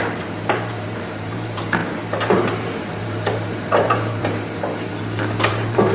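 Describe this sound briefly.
Sheet-metal engine shroud on a Club Car DS golf cart engine clicking and clattering against the engine and surrounding tin as it is worked into place: a scatter of short, irregular knocks, over a steady low hum.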